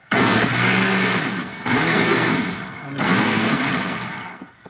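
Countertop blender pureeing cooked vegetable soup, run in short pulses: the motor starts about a third of a second in, cuts out briefly twice with its pitch rising and falling on each run, and winds down near the end.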